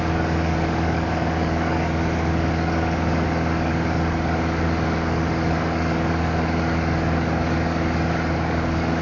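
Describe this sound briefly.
A light touring aircraft's engine and propeller running steadily in cruise flight, heard inside the cabin as an even, unchanging hum with several steady tones.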